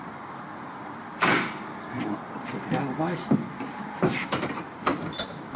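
A single sharp metal clank about a second in, then several lighter knocks and clicks from handling the tank, tools and cast-iron bench vise.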